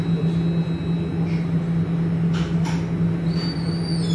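Inside an Alstom Citadis tram on the move: a steady electrical hum over a low running rumble, with two light knocks about two and a half seconds in. Near the end a high thin whine steps down in pitch.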